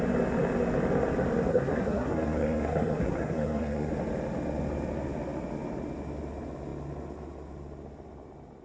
Sound effects > Vehicles
A helicopter flying by fast.